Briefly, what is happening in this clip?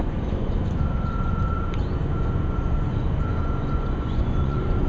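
Steady low mechanical rumble.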